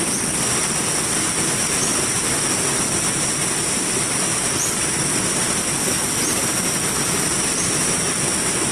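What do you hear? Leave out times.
Steady high-pitched insect chorus.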